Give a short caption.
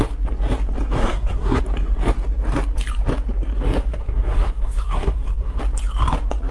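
Carbonated ice coated in matcha powder being bitten and chewed close to a clip-on microphone: continuous crunching and crackling.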